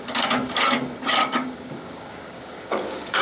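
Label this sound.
ratchet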